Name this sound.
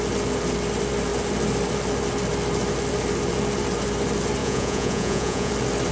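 machine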